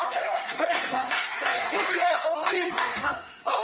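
Steady rhythmic hand-clapping, about three claps a second, with a man's raised voice over it; both drop out briefly near the end.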